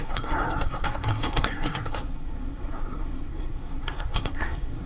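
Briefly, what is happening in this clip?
Typing on a computer keyboard.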